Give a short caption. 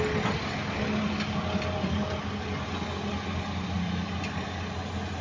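Hitachi hydraulic excavator's diesel engine running steadily as it digs and swings, with scattered knocks of the bucket.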